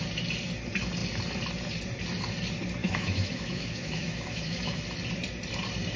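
Kitchen faucet running steadily into the sink, with water splashing over a meal container as sticky gel is rinsed off it. A few light knocks of the container are heard.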